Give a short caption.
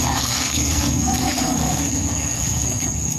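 Steady high-pitched insect drone over a low outdoor rumble, with a few faint, light rustles.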